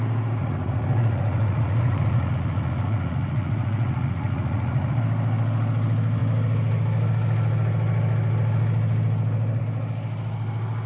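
Massey Ferguson 40 tractor's gasoline engine idling steadily; it gets a little quieter near the end.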